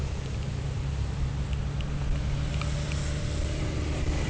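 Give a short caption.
Wind and rain noise buffeting a body camera's microphone beside an interstate, over a steady low rumble and hum of highway traffic.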